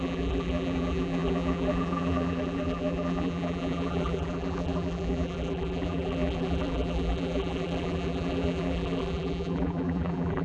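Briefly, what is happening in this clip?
CFMoto X8 ATV's V-twin engine running steadily, its note shifting a little in places.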